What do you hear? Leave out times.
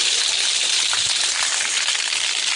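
Heavy rain, with runoff pouring off a roof edge and splashing onto wet patio paving.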